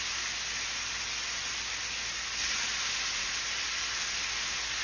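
Chicken breast fillets sizzling as they fry in hot clarified butter (Butterschmalz) in a frying pan: a steady hiss, a little louder about two and a half seconds in.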